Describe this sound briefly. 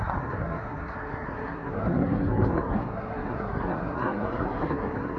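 Electric scooter riding along city pavement.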